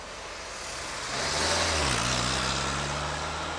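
A motor vehicle passing close by. Its engine note grows louder, drops in pitch as it goes past about two seconds in, and then fades away.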